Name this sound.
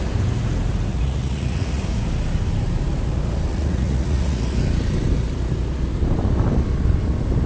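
vehicle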